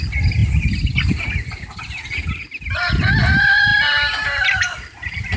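A flock of young turkey poults calling, with many short high peeps and chirps throughout. One longer, drawn-out call comes about two and a half seconds in and lasts nearly two seconds, over an uneven low rumble.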